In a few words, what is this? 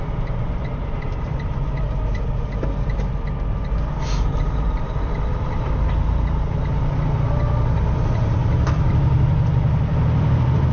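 truck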